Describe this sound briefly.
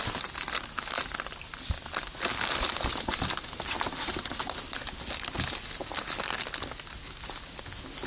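Paper gift bag crinkling and rustling as two ferrets wrestle inside it, with irregular sharp crackles and scratches as they scrabble at the paper.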